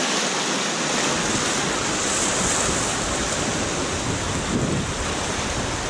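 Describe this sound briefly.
Class III whitewater rapid rushing and churning steadily around a raft.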